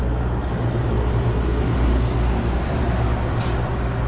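Street traffic: vehicles, among them an SUV and a box truck, drive past with a steady low rumble of engines and tyres, and there is a brief hiss near the end.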